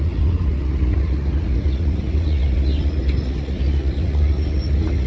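Steady low rumble of minibus engines and road traffic at a bus stand, with no single event standing out.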